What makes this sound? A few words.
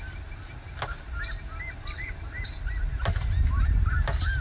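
jab planter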